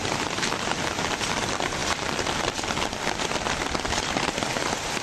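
Heavy rain falling steadily, a dense patter of drops.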